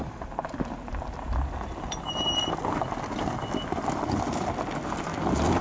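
Two-wheel-drive Mercedes estate car's engine running at low speed while its tyres crunch over loose stones on rough ground, getting louder near the end as it comes close. A short high whistle sounds about two seconds in.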